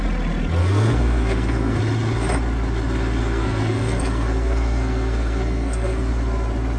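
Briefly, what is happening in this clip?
Rural King RK25 compact tractor's engine running steadily while the front loader with pallet forks works at a big log.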